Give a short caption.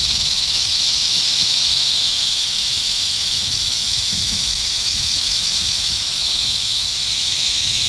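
Rattlesnake buzzing its tail rattle.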